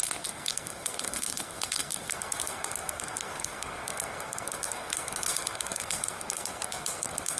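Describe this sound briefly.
Wood campfire crackling, with irregular sharp pops and snaps that throw sparks.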